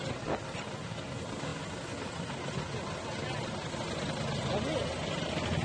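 Road traffic: vehicle engines running close by as cars and a pickup pass slowly, growing a little louder toward the end, with voices in the background.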